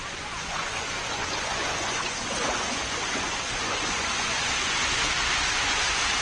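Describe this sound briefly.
Water rushing and splashing around a rider sliding down an enclosed tube water slide, a steady noise that grows gradually louder and heavier through the ride.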